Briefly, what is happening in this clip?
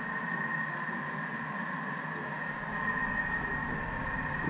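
Thermomix motor running slowly while it heats melting chocolate and butter: a steady hum with a constant high whine.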